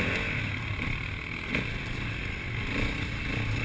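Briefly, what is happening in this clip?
KTM 450 EXC dirt bike's four-stroke single-cylinder engine, heard from the rider's camera as it is ridden around a dirt track, its revs rising and falling with the throttle.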